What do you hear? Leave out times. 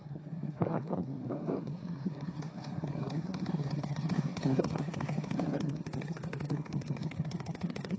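Harley-Davidson Ironhead Sportster V-twin on a custom chopper, riding toward and past at low speed.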